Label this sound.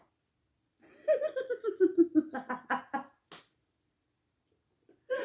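laughter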